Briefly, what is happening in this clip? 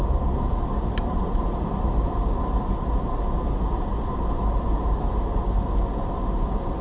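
Steady low rumble of a car driving, heard from inside the cabin: engine and road noise with a faint steady hum. A few faint clicks sound now and then.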